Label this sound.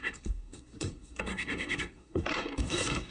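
lottery ticket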